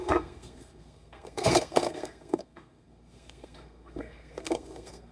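Scattered knocks, clicks and rustles of small objects being handled, the loudest knock about two seconds in.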